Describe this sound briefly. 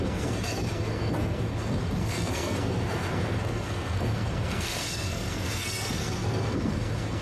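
Freight train's open hopper cars rolling past on the rail with a steady rumble and clatter of wheels on track. High wheel squeals come and go several times.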